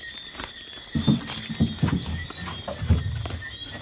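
A few irregular dull knocks and bumps as a plywood board is handled and pushed into a vehicle's rubber-sealed window frame, over steady chirring of crickets.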